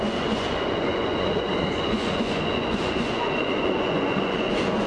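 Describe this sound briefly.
Amtrak passenger train's stainless-steel Amfleet cars rolling past in an underground station, departing.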